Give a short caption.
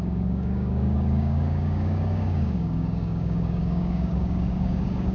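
A 2003 Ford pickup's engine accelerating hard from a stop, heard from inside the cab.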